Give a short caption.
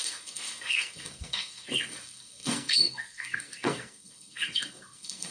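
Caged pet birds chirping in short, scattered calls, mixed with light clicks and rustling of handling.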